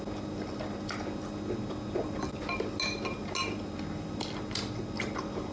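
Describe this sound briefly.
Close-miked eating of noodle soup and fried tofu: chewing and biting, with many small clicks of a fork and spoon against a glass bowl.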